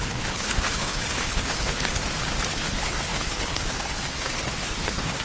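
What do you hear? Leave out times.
Steady rain falling, a constant hiss with many scattered sharp drop ticks.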